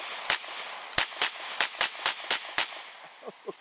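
Beretta CX4 Storm 9mm semi-automatic carbine fired rapidly, about nine sharp shots in under three seconds, then a short pause near the end.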